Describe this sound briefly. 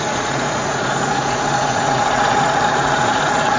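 Southwestern TRAK DPM CNC bed mill running, a steady machine hum with a thin whine.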